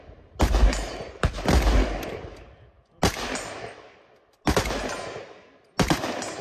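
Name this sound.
rifle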